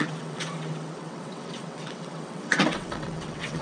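Light footsteps and scuffing as a person walks into place, with one louder thud about three-quarters of the way through, over a faint steady low hum.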